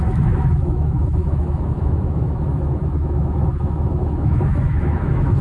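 Steady low road rumble and wind noise inside a Ford Mustang's cabin at highway speed, picked up by a handheld phone microphone.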